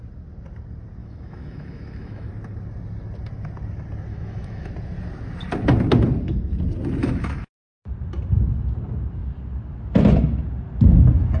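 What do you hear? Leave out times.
Stunt scooter wheels rolling on skatepark concrete, growing louder as the rider comes closer, with sharp clacks of the scooter striking the ground.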